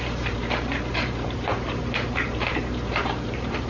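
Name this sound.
chewing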